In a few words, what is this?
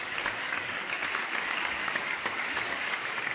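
crowd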